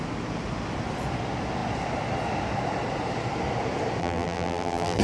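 Steady low rumble of city street noise, with one sharp knock near the end.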